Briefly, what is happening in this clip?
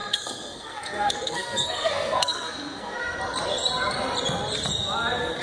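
Live basketball game in a large gym: a ball bouncing on the hardwood floor among scattered shouts from players and spectators, all echoing in the hall.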